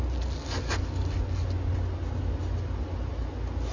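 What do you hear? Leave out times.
A knife cutting into the flesh of a halved watermelon.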